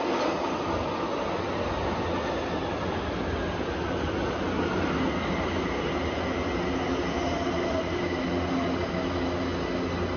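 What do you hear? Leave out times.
São Paulo Metro subway train approaching through the tunnel and running into the station platform, a loud steady rumble throughout.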